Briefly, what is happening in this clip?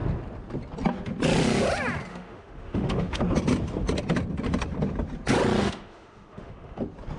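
Pneumatic wheel guns firing in short, loud bursts during a practice wheel change on an Oreca LMP2 race car.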